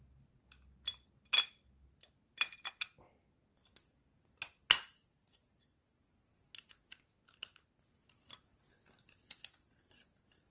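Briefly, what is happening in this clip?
Metal parts of a roof-moss scraper head being fitted together by hand.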